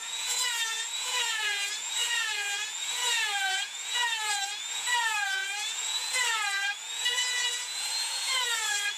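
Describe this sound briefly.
Handheld electric trim router cutting along the edge of a wooden tabletop. Its high whine dips and recovers over and over as the bit bites into the wood.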